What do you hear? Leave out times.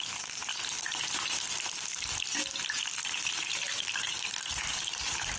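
Batter-coated chicken lollipops deep-frying in oil in an iron kadai: a steady, dense crackling sizzle full of fine pops.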